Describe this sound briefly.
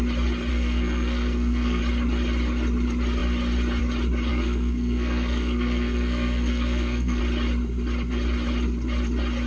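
Washing machine running, heard from a camera inside the drum among the clothes: a loud, steady motor-and-drum hum with a constant low tone and a wash of noise above it.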